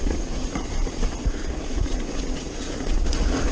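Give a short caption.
Mountain bike ridden fast down a dirt forest singletrack: steady rumble of tyres on the dirt with wind on the camera microphone, and scattered sharp clicks and knocks from the bike rattling over bumps and roots.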